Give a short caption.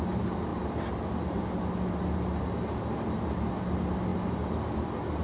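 Steady cabin noise of a private business jet: a constant rumble of engine and air with a low hum.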